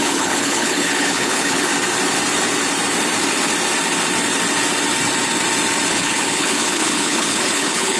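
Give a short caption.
Roomba 676 robot vacuum running as it drives over carpet, homing to its charging dock; a steady whirring hum.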